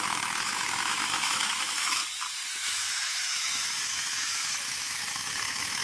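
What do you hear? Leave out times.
Electric angle grinder fitted with a small chainsaw attachment.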